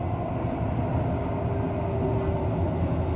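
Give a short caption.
Thomson–East Coast Line metro train running through a tunnel, heard from inside: a steady rumble of wheels on rail with a sustained drone from the running gear.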